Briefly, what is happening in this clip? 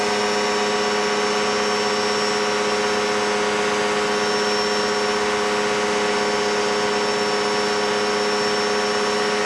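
Small single-engine propeller plane's engine and two-blade propeller in level cruise, an unchanging drone of steady tones over a hiss, heard from the cockpit.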